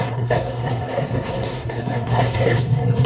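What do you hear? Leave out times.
Shopping cart rolling across a store's hard floor, its wheels and metal frame rattling steadily with many small clatters.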